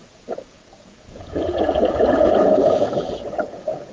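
A scuba diver exhaling underwater through his regulator: a gurgling rush of bubbles that starts just over a second in and lasts about two seconds, with a few faint clicks before it.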